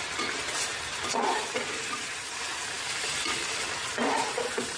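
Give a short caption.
Mutton pieces and ginger-garlic paste frying in oil with a steady sizzle.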